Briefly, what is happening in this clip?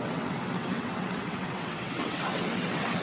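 2011 Dodge Charger SE's 3.6-litre V6 idling steadily, heard from beside the cabin.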